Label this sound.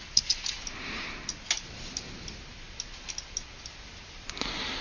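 computer mouse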